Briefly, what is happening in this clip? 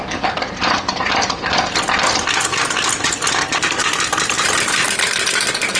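Homemade electromagnetic single-piston engine running, its coil-driven magnet piston clattering rapidly up and down as it turns a small flywheel.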